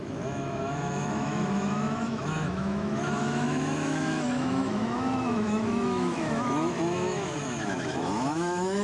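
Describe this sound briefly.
Several radio-controlled model cars' small two-stroke engines racing, their pitches rising and falling and overlapping as they speed up and slow down through the track.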